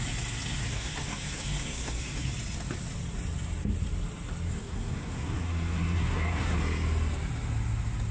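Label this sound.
road traffic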